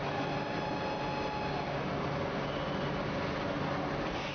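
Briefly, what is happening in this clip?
Plastic injection moulding machine running a cap mould, a steady mechanical drone with a hum.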